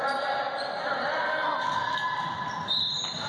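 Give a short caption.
Girls' basketball game in a gym: crowd and player voices over the play.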